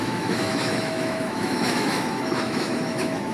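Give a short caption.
Container freight train rolling past with a steady rumble and repeated wheel clicks over the rail joints. Over it, the level-crossing warning alarm sounds a two-tone high-low signal over and over, warning that a train is on the crossing.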